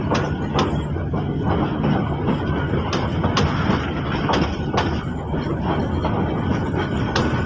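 Passenger train coaches rolling past, a steady rumble with the wheels clacking irregularly on the rails.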